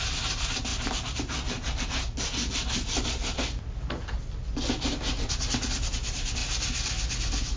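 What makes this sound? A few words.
scrubbing brush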